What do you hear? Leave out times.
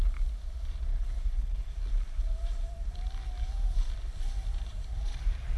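Wind buffeting the microphone of a camera held out on a selfie stick while skiing downhill: a steady low rumble.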